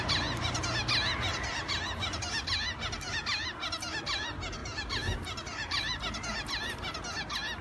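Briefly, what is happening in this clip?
A flock of caged finches calling.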